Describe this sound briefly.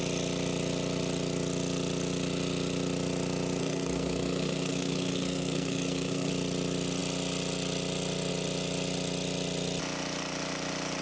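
Small petrol engine water pump running steadily at full throttle, with water gushing from its discharge hose and splashing down.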